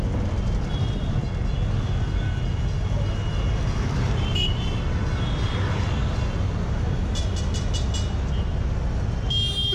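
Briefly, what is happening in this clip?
Busy road traffic at a bus stand: a steady low rumble of heavy-vehicle engines, including a coach manoeuvring, with vehicles passing close by. Short horn toots sound several times.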